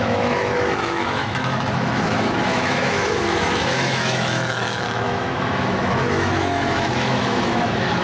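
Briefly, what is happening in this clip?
A field of street stock race cars running at racing speed around an oval track, engines loud and continuous with many overlapping notes rising and falling as cars pass.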